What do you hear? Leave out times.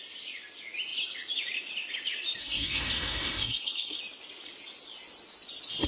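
Small birds chirping and twittering in short repeated phrases.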